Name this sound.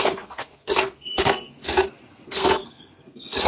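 hammer and chisel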